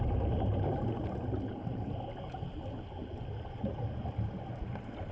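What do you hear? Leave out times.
Scuba exhalation bubbles heard underwater: long gurgling rushes.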